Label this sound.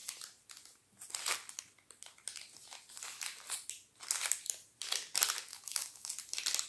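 plastic bag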